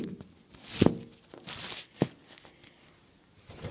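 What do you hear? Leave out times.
A phone being handled and set down on a cloth-covered table.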